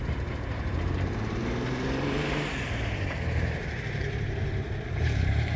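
A road vehicle passes by: its engine and tyre noise swell to a peak about halfway through and fade, with the engine pitch gliding as it goes. A low engine hum grows louder about five seconds in.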